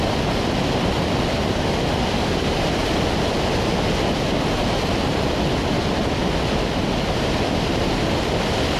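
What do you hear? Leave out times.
Steady, loud rush of airflow over a wing-mounted camera's microphone as a Schweizer 2-33 glider flies, with no engine sound; the noise stays even throughout.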